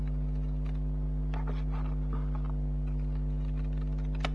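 Steady electrical mains hum, with faint rustling as paper is handled and cut with scissors, and one sharp click near the end.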